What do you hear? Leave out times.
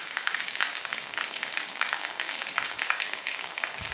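Steady rain falling on open ground, an even hiss made of countless small drop impacts, mixed with water pouring from a roof edge and splashing onto wet sand.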